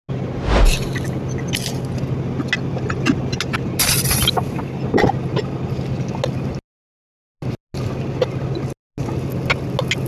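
Kitchen handling noises with a Dash mini waffle maker and a metal spoon: scattered clicks and taps as the lid is opened and batter is spooned onto the plates, with a brief louder rush about four seconds in, over a low steady hum. The sound cuts out completely twice for a moment.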